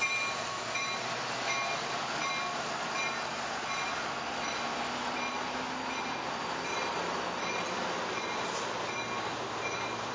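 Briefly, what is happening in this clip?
Amtrak Pacific Surfliner train at the platform.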